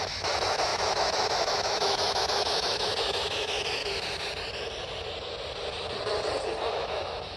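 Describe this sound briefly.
P-SB11 dual-sweep spirit box scanning through radio frequencies, giving out a steady hiss of radio static with a few faint ticks.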